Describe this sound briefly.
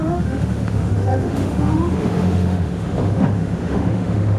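Military jeep's engine running steadily as it drives along a rough woodland track, heard from on board the open vehicle; the engine note shifts a few times as the driver changes speed.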